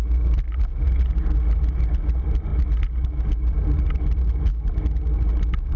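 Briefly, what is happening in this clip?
Wind rushing over a bicycle-mounted action camera during a road ride: a loud, continuous low rumble with tyre and road noise and small rattling clicks.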